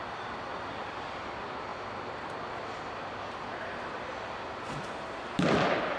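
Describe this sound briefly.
A thrown baseball popping into a catcher's leather mitt.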